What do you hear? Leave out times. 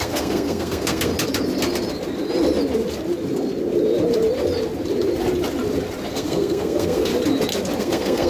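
Domestic pigeons cooing without a break, the low coos of several birds overlapping.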